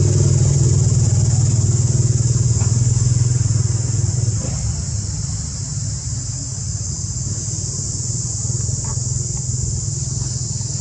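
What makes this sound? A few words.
insect chorus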